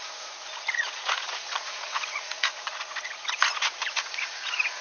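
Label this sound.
paddle wheel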